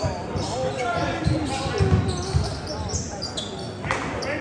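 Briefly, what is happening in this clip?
Basketball dribbling on a hardwood gym floor, with the voices and shouts of players and spectators echoing in the gym. There are brief high sneaker squeaks a few times.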